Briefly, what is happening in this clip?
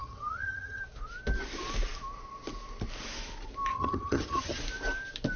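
A person whistling a few notes of a tune, with rustling and scraping from a cardboard case being turned and slid about on the table.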